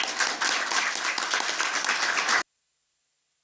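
A small audience clapping, dense irregular hand claps that cut off abruptly about two seconds in, leaving dead silence as the audio feed ends.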